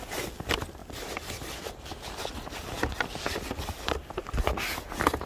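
Footsteps in fresh snow, a person walking, heard as a series of short, irregular steps.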